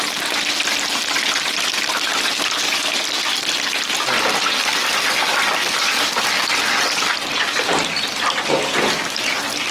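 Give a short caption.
Tempura deep-frying in hot oil.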